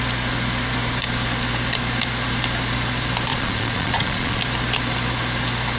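Steady low hum of shop ventilation, with a dozen or so light, sharp clicks of a screwdriver snugging down the ignition coil's bracket screws.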